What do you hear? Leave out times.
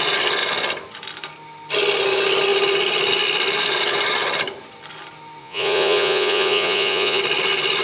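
A 3/4-inch spindle gouge rough-cutting a spinning wooden blank on a Grizzly variable-speed wood lathe, making a loud, rasping wood-cutting noise as it turns the blank into a cylinder.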